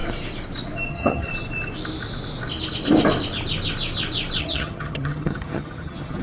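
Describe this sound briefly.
Background chirping of small animals.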